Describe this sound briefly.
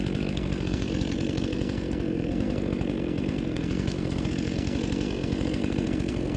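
Stihl MS 400 C two-stroke chainsaw revving up and down.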